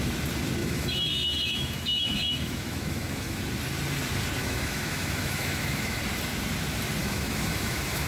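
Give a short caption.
Rain falling on a city street, a steady hiss over a low rumble.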